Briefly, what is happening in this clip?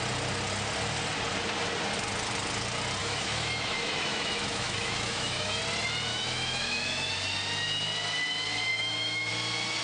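BMW R80 air-cooled flat-twin boxer engine running under load on a chassis dynamometer.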